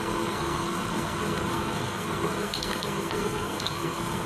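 KitchenAid Artisan stand mixer running steadily with a low hum, its beater turning through dry bath bomb powders, with a few light clicks about three seconds in.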